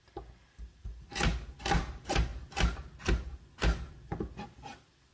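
Chef's knife chopping through a raw carrot onto a plastic cutting board: six firm chops about two a second, then a few lighter, quicker cuts near the end.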